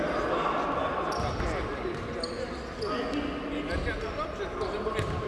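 Indistinct voices echoing in a large sports hall, with a few dull thuds of a futsal ball bouncing or being kicked on the wooden gym floor.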